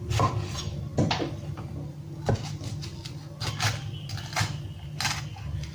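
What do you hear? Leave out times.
Chef's knife slicing long green peppers on a wooden cutting board: irregular knocks of the blade meeting the board, over a steady low hum.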